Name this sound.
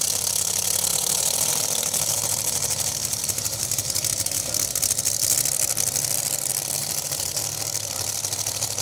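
drag car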